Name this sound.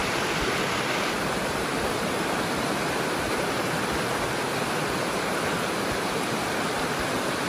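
river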